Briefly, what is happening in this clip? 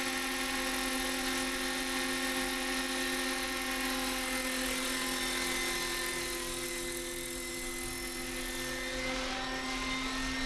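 An electric-driven 1:7 scale Bell 230 RC helicopter flying. Its motor and gearing give a steady whine under the whir of the rotor.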